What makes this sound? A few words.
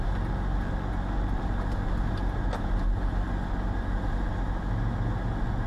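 car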